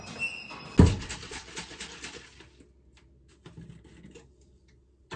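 A heavy thump about half a second in, followed by scattered light clicks and taps of objects being handled.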